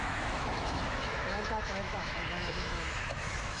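Steady wind rush over a camera microphone riding along on a road bike at speed, with faint voices in the middle.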